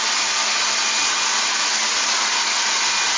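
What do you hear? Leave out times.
Handheld hair dryer running steadily: a continuous rush of air with a faint motor whine, blowing on a wet blue-and-gold macaw's feathers.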